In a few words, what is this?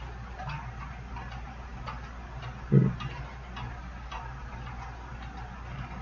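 ticking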